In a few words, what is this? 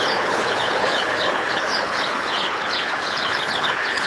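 birds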